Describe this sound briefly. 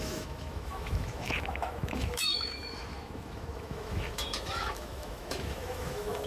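Pakora batter frying in hot oil in a kadhai, a steady sizzle broken by short clinks of a metal spoon against the pan, one of them ringing. A steady low wind rumble sits on the microphone.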